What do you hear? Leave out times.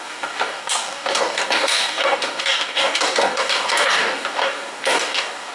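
Screwdriver working the screws out of a boombox's cassette tape mechanism, with irregular clicks and ticks of small screws and plastic parts being handled.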